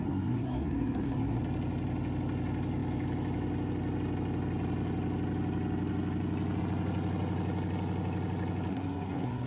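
1981 Chevrolet K10 4x4 pickup's engine idling steadily, heard from the rear of the truck.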